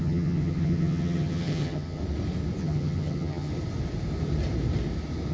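Inside a MAZ-103.465 low-floor city bus under way: the steady drone of the diesel engine and road rumble. The engine note eases about one and a half seconds in and builds again near the end.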